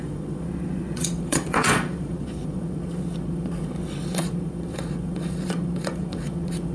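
Scissors snipping: four quick, sharp snips a little over a second in, followed by faint ticks and rustles of small kit pieces being handled.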